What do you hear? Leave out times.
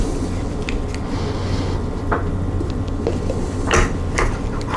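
A spoon scraping chunky peanut butter out of a plastic jar and into a plastic measuring cup.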